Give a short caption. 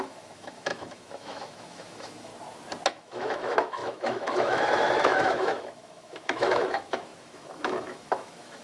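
Domestic electric sewing machine stitching in stop-and-start runs.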